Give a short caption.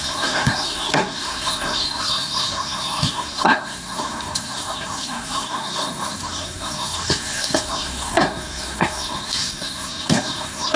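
Cleaver chopping on a thick round wooden chopping board: sharp single knocks at irregular intervals, sometimes two close together, about fifteen in all.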